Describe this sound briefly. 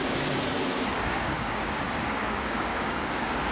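Electric tram pulling out past a station platform.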